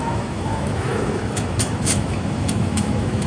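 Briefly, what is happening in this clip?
A small dog's claws clicking and scraping on stone tiles as it paws and hops around something on the ground.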